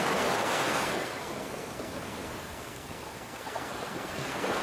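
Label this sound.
waves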